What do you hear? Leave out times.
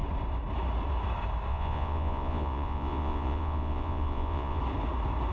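Motorcycle riding at steady speed: a continuous deep rumble of engine, road and wind noise, with no changes or distinct events.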